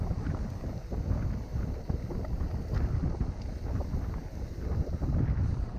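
Wind buffeting the microphone of a camera on a mountain bike riding down a dirt and gravel trail, a steady low rumble broken by frequent clicks and rattles from the tyres and bike over the bumpy ground.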